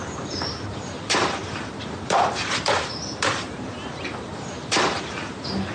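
A shovel blade scraping and striking the ground as it works a heap of damp coal dust: five sharp strokes, about a second apart, two of them close together near the middle.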